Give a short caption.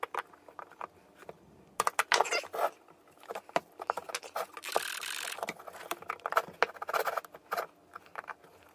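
Gloved hands working rubber grommets out of an aluminium motorcycle radiator's mounting brackets: scattered clicks and taps of the radiator and small parts against the bench, with two stretches of rubbing and scraping.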